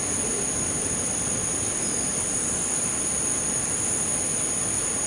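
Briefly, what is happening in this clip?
Rainforest insect chorus: a steady, high, two-toned buzzing.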